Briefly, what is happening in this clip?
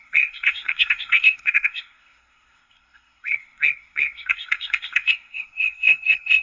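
A songbird singing in phrases of rapid chirps and trills with short pauses between them.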